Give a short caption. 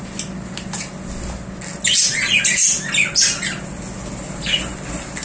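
A small conure bathing in a shallow dish of water, beating its wet wings and splashing.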